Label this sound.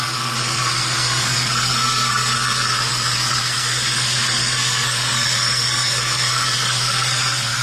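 car engine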